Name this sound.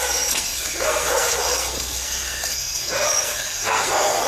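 dog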